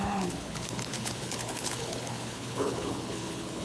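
A pot of sliced hotdogs simmering in milk, with scattered small crackles over a low steady hum. A short hummed voice sound comes at the start and another near the three-second mark.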